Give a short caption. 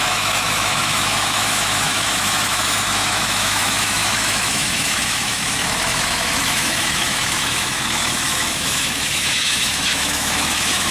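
Zetor tractor's diesel engine running steadily while it drives a rear-mounted drum mower cutting grass, the engine note mixed with a steady hiss from the spinning mower.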